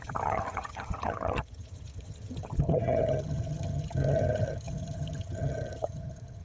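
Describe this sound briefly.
Underwater sound picked up by an action camera in its waterproof housing while freediving over a coral reef: a constant crackling hiss with scattered sharp clicks and knocks.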